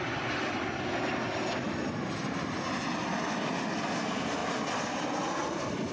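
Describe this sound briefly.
Boeing 737 twin turbofan jet engines on landing approach, passing overhead.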